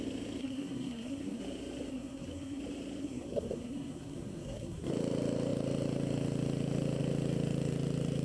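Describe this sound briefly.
Walk-behind snowblower's small engine running steadily under load as it clears deep snow.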